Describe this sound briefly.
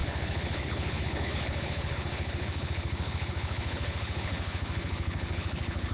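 Band sawmill running.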